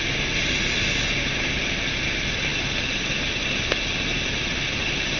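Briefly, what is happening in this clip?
Helicopter in flight heard from inside the cabin: a steady, loud drone of turbine engine and rotor.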